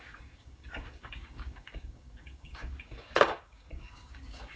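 Scattered small clicks and rustles of food and paper packaging being handled at a table, with one louder brief sound about three and a half seconds in.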